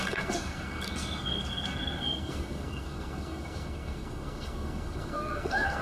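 Birds calling in the background: a thin, wavering high call lasting about a second and a half, then lower warbling calls near the end. Two sharp clicks, the loudest sounds, come right at the start.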